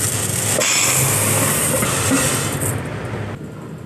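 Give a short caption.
Plastic rice dispenser worked by hand: a short rattle of dry rice dropping into its drawer and sharp plastic clicks.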